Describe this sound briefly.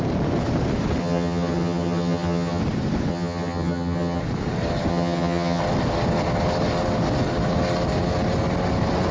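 Mazda MX-5 Miata's four-cylinder engine under racing load, heard from inside the cabin over road and wind noise.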